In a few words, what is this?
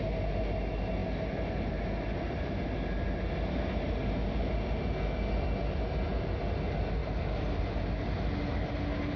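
freight train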